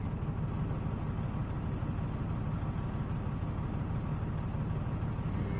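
Semi-truck diesel engine idling steadily, heard from inside the cab.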